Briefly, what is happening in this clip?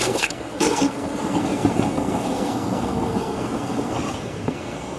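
DEWALT Stealth Sonic 12-gallon wet/dry shop vacuum running, its hose sucking water out of a bucket.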